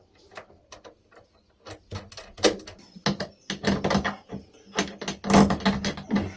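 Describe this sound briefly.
Intermittent clicks, knocks and rattles of a steel hex key and hands working the terminal screws of a plastic DC breaker enclosure, with cable handling.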